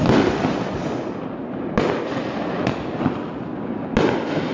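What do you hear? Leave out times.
Fireworks going off: five separate sharp shell reports at uneven gaps.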